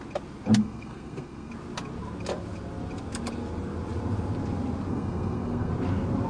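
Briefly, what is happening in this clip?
Inside a car.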